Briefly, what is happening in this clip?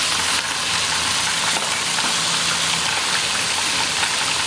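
Chicken pieces deep-frying in hot oil in a pot: a steady, loud sizzle with dense crackling.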